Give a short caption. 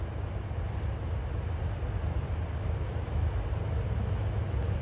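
Diesel locomotive TR11 approaching at the head of a loaded cement train: a low, steady engine rumble that grows slowly louder.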